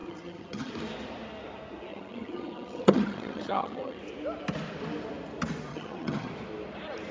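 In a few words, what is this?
cornhole bags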